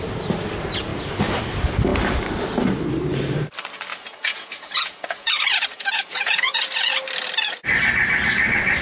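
Birds chirping in the background, loudest in a stretch in the middle that begins and ends abruptly, with a few light knocks among the chirps.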